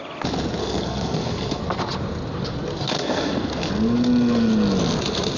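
Skateboard wheels rolling on concrete, with sharp clacks of the board about one and a half and two and a half seconds in. Near the end a single long low call rises and falls in pitch.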